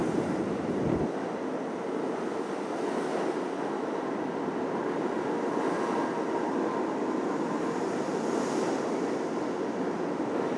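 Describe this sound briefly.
R32 subway train rumbling into an underground station and along the platform.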